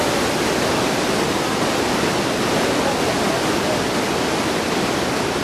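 The Yangtze River's whitewater rapids in Tiger Leaping Gorge: a loud, steady rush of churning, crashing water.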